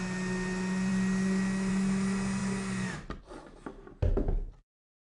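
Cordless drill-driver running steadily as it drives a T10 screw through a 3D-printed plastic hub into plastic cable tubing, the motor stopping about three seconds in. A few knocks follow, and a thud as the drill is put down on the worktop.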